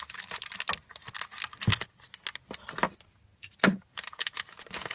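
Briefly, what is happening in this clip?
Clear plastic packaging of a push-to-connect PEX fitting being opened and handled, crinkling and clicking irregularly. There are a few sharper clicks.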